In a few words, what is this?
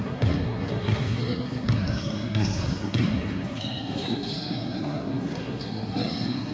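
basketball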